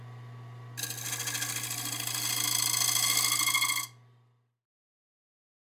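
Wood lathe motor humming steadily while a bowl spins. About half a second in, a gouge starts cutting the inside of the wooden bowl with a loud, ringing scrape; the cut stops abruptly about three and a half seconds in, and the motor hum dies away just after.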